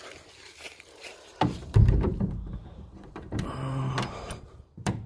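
A heavy low thump of handling and footsteps, then a short low hum, then a quick run of sharp metallic clicks as the over-centre toggle latch and R-clip on a cargo trailer's door are handled.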